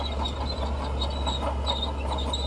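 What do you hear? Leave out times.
Heavy tracked construction machinery at work: a diesel engine running steadily under load, with metallic squealing and clanking from steel tracks.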